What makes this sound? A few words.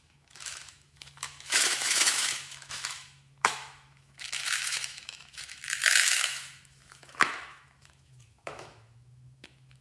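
slime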